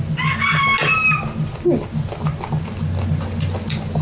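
A rooster crowing once in the background, a call of about a second that falls away at its end. A few faint clicks follow near the end.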